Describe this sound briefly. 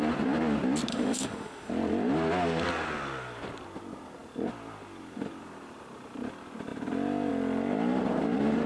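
Enduro dirt bike engine revving up and down in short bursts under load on a steep rocky climb, with stones knocking and clattering under the tyres.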